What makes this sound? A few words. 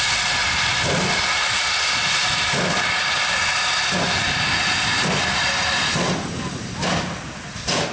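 steam locomotive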